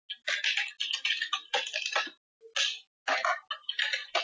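Typing on a computer keyboard: quick, irregular keystroke clicks in short runs with brief pauses.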